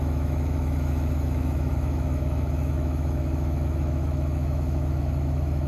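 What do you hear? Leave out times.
Heavy diesel engine of earth-moving or logging machinery running steadily.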